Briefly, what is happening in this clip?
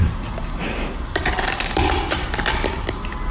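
Golden retriever biting and chewing a whole raw red cabbage, making crunching sounds. The crunches come in three bursts with short pauses between.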